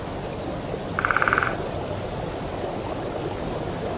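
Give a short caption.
Frogs calling.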